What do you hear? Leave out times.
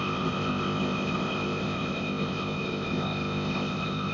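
Siemens C2 U-Bahn train running along a station platform: a steady rumble of wheels on rail under a steady high whine from its electric drive.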